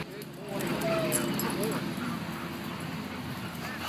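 A dog whimpering a few short times.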